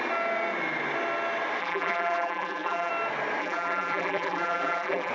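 Reversing beepers from RC model trucks' sound modules: several beepers at different pitches overlapping, each beeping about once a second over a steady background noise, and stopping near the end.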